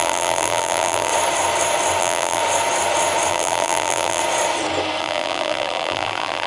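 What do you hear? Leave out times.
Drill press running, its bit taking small cuts out of a crankshaft counterweight to remove weight for balancing.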